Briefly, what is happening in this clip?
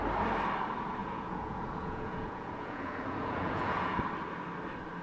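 Two cars passing on the road one after the other, their tyre and engine noise swelling and fading.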